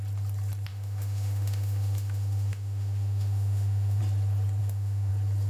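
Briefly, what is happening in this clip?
Onion rings deep-frying in a kadai of hot oil: the oil sizzles with scattered fine crackles.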